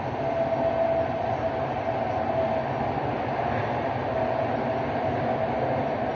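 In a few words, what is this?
background noise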